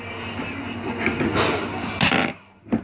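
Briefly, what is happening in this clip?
Plastic toy railway pieces being handled.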